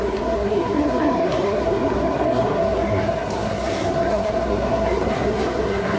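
Steady electric motor hum, several held tones over a low rumble, unchanging throughout.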